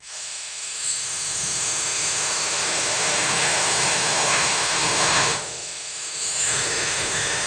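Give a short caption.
A DeWalt 20V cordless angle grinder with a 4½-inch cut-off wheel cutting through steel angle and strap. It makes two long cuts with short bursts between them.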